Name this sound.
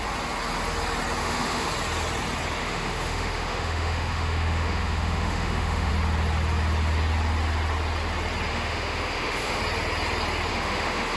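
diesel train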